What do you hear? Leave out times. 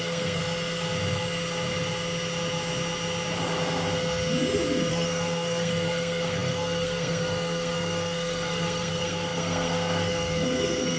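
Home-built four-axis CNC router running with a steady whine and hum.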